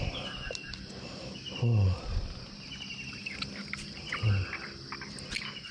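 Crickets and other night insects chirping: a steady high trill with rows of shorter repeated chirps below it. A short, low, falling pitched sound, the loudest thing here, comes about two seconds in and again about four and a half seconds in, and there are scattered small clicks.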